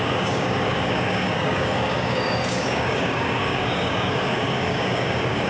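Steady, loud roar of gas burners in a glassblowing hot shop, including a hand torch's flame played at close range on hot glass.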